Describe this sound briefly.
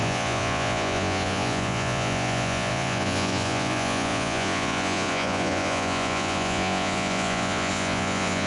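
Caterpillar 160H motor grader's diesel engine running as the machine is driven about, its revs rising and falling.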